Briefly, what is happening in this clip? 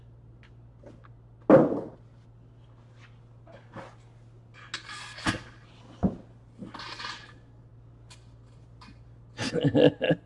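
Cardboard hobby boxes of trading cards being handled: irregular knocks and taps as the boxes are lifted from a shipping case and set down on a table, with a few brief scraping and rustling sounds of cardboard and wrap sliding.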